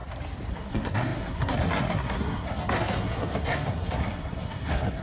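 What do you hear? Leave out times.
Dump truck tipping its load: soil and rocks sliding out of the raised body and clattering onto the ground with many knocks of stones, over the steady low rumble of the truck running.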